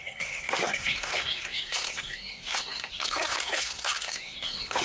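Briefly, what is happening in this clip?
Water trickling and splashing from a clear plastic tube into a small steel bowl, in irregular splashes all through, with birds chirping and a steady high tone in the background.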